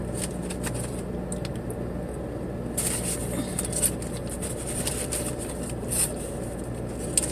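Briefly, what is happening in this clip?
Paper food wrapper crinkling and rustling as it is handled, in short bursts, over a steady low hum.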